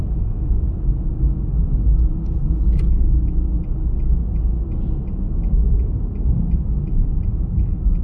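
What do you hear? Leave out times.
Low road and engine rumble inside a moving car.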